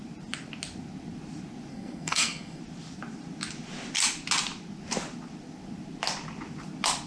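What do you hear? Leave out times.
Sharp metal clicks and clacks of a .357 Magnum revolver being handled, its cylinder being worked open. About a dozen clicks come at uneven intervals.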